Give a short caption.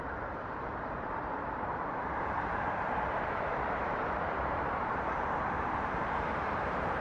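Steady road traffic noise: a continuous wash of passing vehicles' tyre and engine noise.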